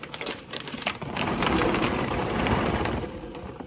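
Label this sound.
cranberries pouring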